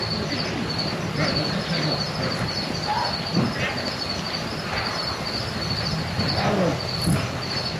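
Insects chirping in a steady, high, evenly pulsing rhythm, with one sharp click about seven seconds in.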